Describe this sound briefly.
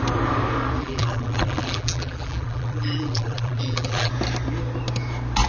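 Scattered clicks of a computer mouse, irregular and a few at a time.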